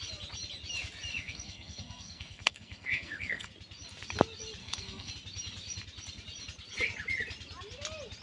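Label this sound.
birds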